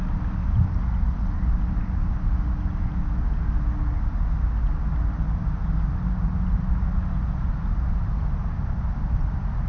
Moorlinse, Berlin Buch - near the pond, ambience
13:19 Moorlinse, Berlin Buch
Deutschland, December 2020